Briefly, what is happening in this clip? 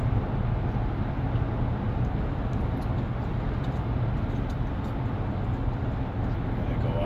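Steady drone inside the cab of a 2018 GMC Sierra 1500 at highway cruising speed. Its 6.2-litre L86 V8 is running at about 2000 RPM in seventh gear under load, pulling an 8000 lb travel trailer, and is heard together with road noise.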